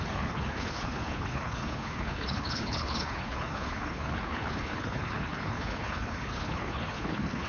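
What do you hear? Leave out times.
Steady low background rumble and hiss of an open-air recording.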